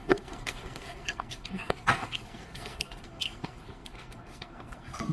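Metal tongs clicking and scraping against a large oyster shell as the meat is pried out, with scattered light clicks of shell and utensil. A brief squeak near the end.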